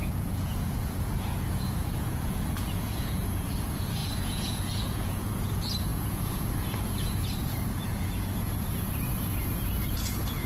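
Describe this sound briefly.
Outdoor ambience of a steady low rumble, with scattered short, faint bird chirps and a thin constant high whine.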